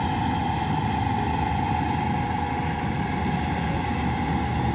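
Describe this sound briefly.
Combine harvester running steadily while cutting paddy, with a constant whine over the engine noise.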